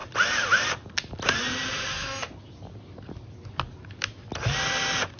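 Power drill run in short bursts as screws are driven into a wooden base. About five runs, the motor whine rising as the trigger is squeezed and falling as it is let go, wavering in the second run, with a long pause in the middle.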